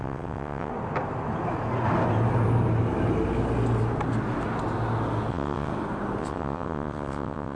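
Road traffic: a motor vehicle passing, building to its loudest about two to three seconds in and slowly fading, with a few light clicks over it.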